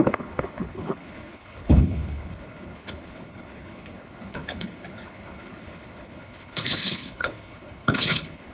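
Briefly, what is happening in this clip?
Metal clinking and scraping as a brake caliper is worked back over new pads on the disc.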